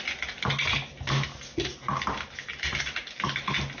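Hard plastic parts of a Dyson DC50 vacuum cleaner clicking and knocking against each other as they are handled and worked back together by hand, in irregular taps, the loudest a little over a second in.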